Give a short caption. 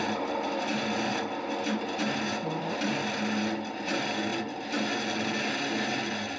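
Bandsaw running and cutting out a small buffalo-horn blank: a steady motor hum under the rasp of the blade.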